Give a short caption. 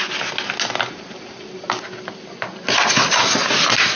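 Kraft paper rustling and crackling as it is folded and creased flat by hand, in irregular bursts with sharp crackles.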